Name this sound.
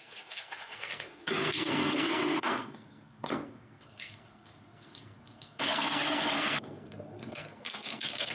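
water tap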